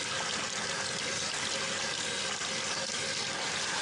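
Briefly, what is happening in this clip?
Water from a salon shampoo basin's handheld spray head running steadily over wet hair and splashing into the basin as shampoo is rinsed out.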